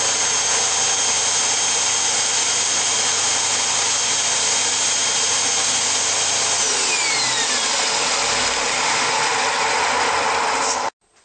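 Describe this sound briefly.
Small model Tesla disk turbine spinning fast: a steady high whine over the rush of its driving air.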